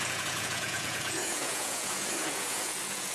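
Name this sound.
ATV engine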